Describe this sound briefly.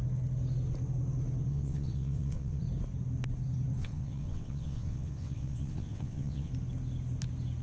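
Pickup truck engine running with a steady low drone, a few light knocks and rattles over it.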